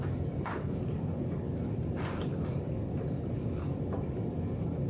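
A man chewing pepperoni pizza, faint mouth smacks with a couple of soft clicks.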